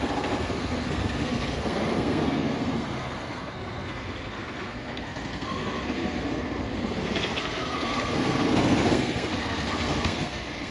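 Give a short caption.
Wooden roller coaster train rumbling and clattering along its track.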